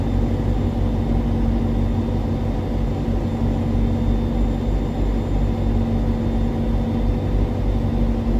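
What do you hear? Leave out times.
Diesel engine idling steadily: an unbroken low rumble with a constant hum.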